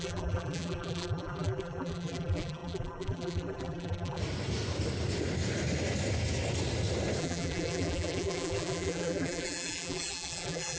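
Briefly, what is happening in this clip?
Freight train of covered hopper cars rolling past on a curve.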